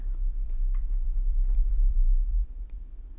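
Low handling rumble from a phone being moved in close to a canvas, swelling in the middle and then settling, with a few faint clicks.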